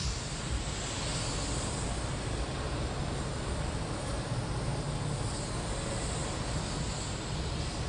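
Steady hissing spray of a jet of mist played over a front brake caliper and rotor, with no breaks.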